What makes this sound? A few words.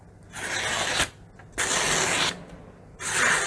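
knife cutting paper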